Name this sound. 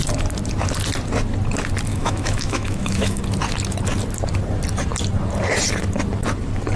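chewing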